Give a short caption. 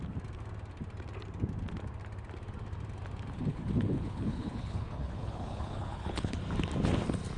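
Rumble and wind on the microphone of a handlebar-mounted phone while riding a bicycle through street traffic.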